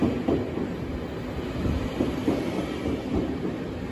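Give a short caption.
SBB Re 460 electric locomotive and a long rake of IC2000 double-deck coaches rolling past along the platform as the train pulls into the station. The wheels clack and rumble continuously.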